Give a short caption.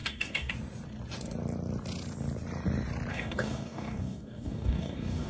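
Small kitten purring, a faint, steady low rumble.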